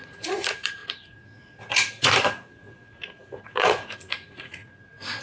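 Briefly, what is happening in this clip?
Plastic speedometer (instrument cluster) housing being taken apart by hand and with a screwdriver: irregular clicks and knocks of the screwdriver and plastic case as the screws come out and the cover is lifted off.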